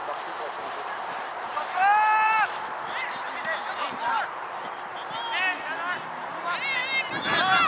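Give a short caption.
Indistinct shouts and voices of players and spectators carrying across an outdoor soccer field.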